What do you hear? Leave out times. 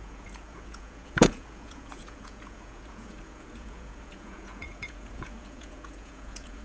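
Eating sounds of panipuri (fuchka): fingers cracking crisp puri shells, puris dipped into glass bowls of pani, and chewing, with many small clicks and clinks.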